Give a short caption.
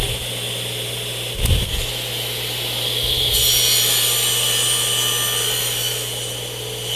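Table saw running steadily with its blade tilted, bevelling the edges of a clamped octagonal wooden blank.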